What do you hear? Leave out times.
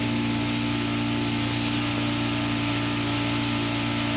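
Pontoon ferry boat's engine running steadily under way at a constant pitch, with the hiss of water churning in the wake behind the stern.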